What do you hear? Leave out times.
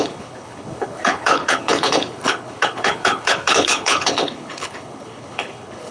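Hand ratchet wrench clicking as it is swung back and forth on a front brake caliper bolt, in four bursts of rapid clicks, the last one short.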